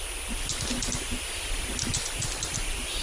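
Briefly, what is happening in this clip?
Computer keyboard keys clicking in short, irregular runs as a command is typed.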